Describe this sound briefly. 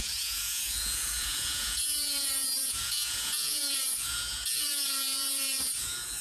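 Small high-speed rotary engraving tool cutting a titanium knife handle with a rounded burr, in a dozen or so short passes. Each pass is a motor whine that dips in pitch and comes back up, over a gritty cutting hiss.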